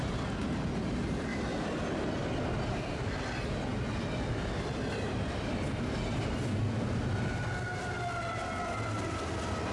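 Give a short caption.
Union Pacific double-stack container train's well cars rolling past close by: steady rolling noise of wheels on rail.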